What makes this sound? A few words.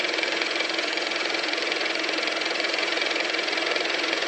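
machine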